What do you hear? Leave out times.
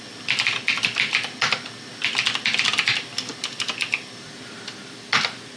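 Typing on a computer keyboard: a single keystroke.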